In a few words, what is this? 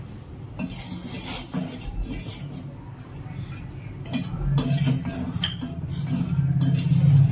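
sizzling milk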